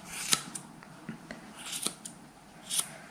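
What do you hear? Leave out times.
Small grooming scissors snipping angora rabbit wool: a handful of faint, scattered snips.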